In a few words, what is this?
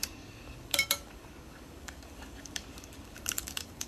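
crab shell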